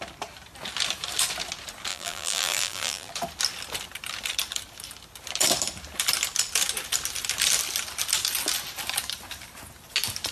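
Golf clubs rattling and clinking in a golf bag worn on the back as the wearer climbs and swings on a climbing frame. Irregular clacks and knocks throughout, the loudest about five and a half seconds in.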